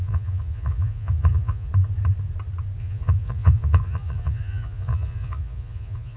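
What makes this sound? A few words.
sailboat rigging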